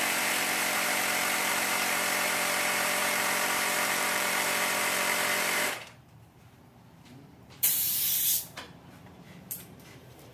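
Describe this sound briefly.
Portable electric tire inflator's pump motor running steadily with an even buzz.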